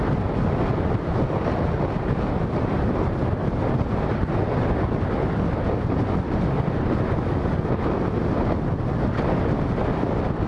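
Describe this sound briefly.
Steady wind noise on a GoPro's microphone mixed with the road and tyre noise of a car driving along at a constant pace.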